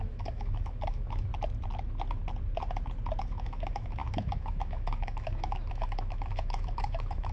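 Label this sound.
horse hooves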